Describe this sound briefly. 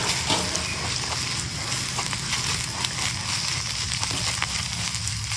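Vegetables and egg frying in hot oil in a pan.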